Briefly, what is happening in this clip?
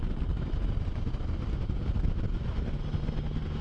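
Can-Am Spyder three-wheeled motorcycle riding at road speed: a steady engine drone mixed with wind rush.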